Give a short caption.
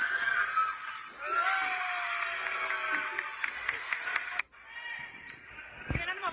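Indoor basketball game.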